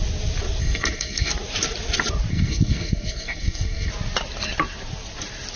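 A man eating by hand: chewing with wet lip smacks and mouth clicks, the sharpest about half a second in.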